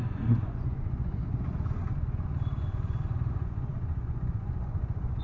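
KTM RC 390's single-cylinder engine running at low speed in slow traffic, a steady low rumble.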